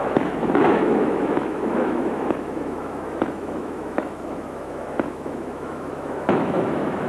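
Aerial firework shells going off: a run of sharp bangs a second or so apart, then a louder burst with a lingering echo a little before the end, as a spherical colour shell breaks.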